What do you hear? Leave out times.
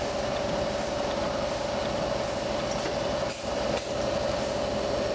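Plastic bag-making machine (Hyplas HP-DBS-28ABSR-EC) running steadily: a continuous mechanical hiss and rumble with a constant whine, as the plastic film web feeds through its rollers.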